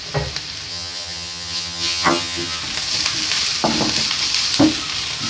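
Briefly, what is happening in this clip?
Chopped onions and green chillies sizzling in a frying pan as a spatula stirs spice powders through them, with scrapes and light knocks of the spatula against the pan.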